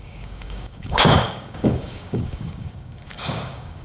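A driver striking a teed golf ball about a second in: one sharp crack, the loudest sound here. Just over half a second later comes a second sharp knock, then a softer one, as the ball hits the simulator's impact screen and drops.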